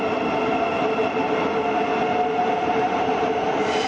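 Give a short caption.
Thameslink Class 700 electric train pulling out of an underground platform, its motor whine slowly rising in pitch as it gathers speed, over a steady high-pitched squeal and the rumble of the wheels.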